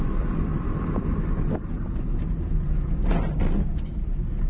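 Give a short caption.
Wind buffeting the microphone in a steady, loud low rumble.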